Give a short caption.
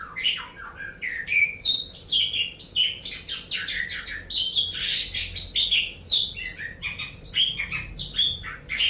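Jalak suren (pied myna) singing energetically, a near-continuous run of loud, varied chattering and whistled phrases with only brief pauses between them.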